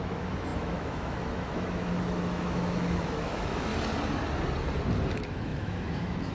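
City street traffic noise: a steady rush of passing vehicles, with a couple of sharp clicks a little after five seconds in.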